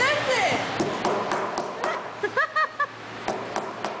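Several sharp taps and knocks of a utensil striking a rock-hard brownie on a paper plate as someone tries to cut it. The brownie is so overcooked it knocks like something solid.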